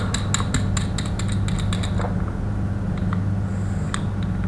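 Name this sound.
vape atomizer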